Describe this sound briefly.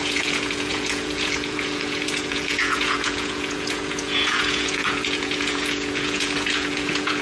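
Eggs frying in a hot pan on a gas stove, a steady sizzle with scattered light clicks and knocks of handling.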